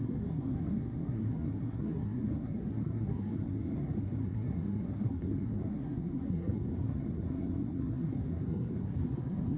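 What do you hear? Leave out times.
Boeing 767-300ER's twin jet engines at takeoff thrust, heard from inside the cabin.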